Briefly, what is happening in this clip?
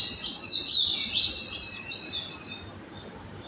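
Small birds chirping faintly.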